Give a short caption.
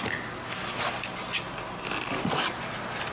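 Handling noise.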